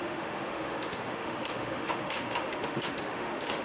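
Computer keyboard and mouse clicking at a desk: about a dozen short, sharp taps at irregular intervals.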